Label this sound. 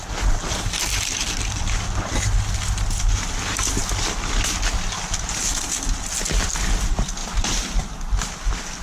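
footsteps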